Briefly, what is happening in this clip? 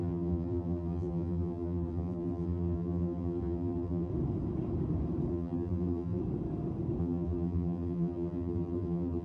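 Steady cabin noise of a Boeing 737-800 in flight on its descent: the deep rush of airflow and the drone of its CFM56-7B turbofan engines heard from a seat over the wing.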